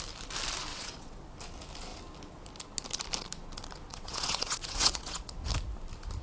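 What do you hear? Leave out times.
Clear plastic bags crinkling in irregular bursts as hands pick up, squeeze and turn over the bagged squishy toys.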